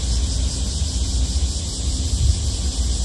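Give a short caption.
Harbour-shore ambience: a steady low rumble under a high, finely pulsing insect drone.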